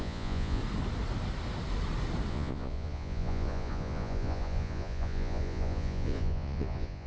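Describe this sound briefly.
Strong wind buffeting the microphone with a steady low rumble, over waves breaking on a pebble shore.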